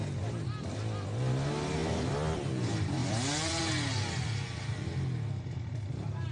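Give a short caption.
Off-road trail motorcycle engines revving over and over, the pitch climbing and dropping in quick blips.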